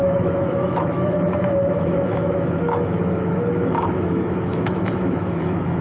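Hands kneading and stretching soft glittery flower clay, giving a string of short sharp clicks and pops, several of them close together after the middle, over a steady background hum.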